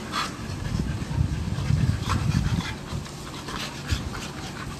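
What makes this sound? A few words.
dog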